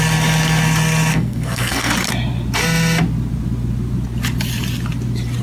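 Vending machine's bill acceptor motor whirring as it draws in a $1 bill, for about a second and a half, followed by a few soft clicks and a second, shorter whir about two and a half seconds in. The bill is taken and a dollar of credit registers.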